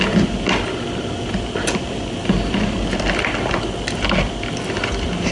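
Close, faint crunching of someone chewing hard baked cornstarch chunks: scattered sharp crunches and clicks, the loudest about half a second in.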